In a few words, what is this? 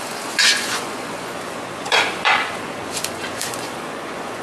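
wok stir-frying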